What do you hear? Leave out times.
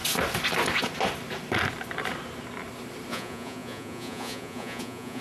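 Footsteps on a hard wooden floor close to the floor-level microphone.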